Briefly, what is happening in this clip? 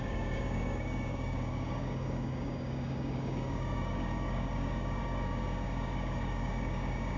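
John Deere 2032R compact tractor's three-cylinder diesel running steadily at working speed, driving a front-mounted 60-inch snowblower that is throwing snow.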